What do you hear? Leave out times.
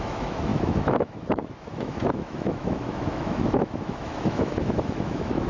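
Wind buffeting the microphone on an open ship's deck, loud and gusty, over the wash of a rough sea against the hull.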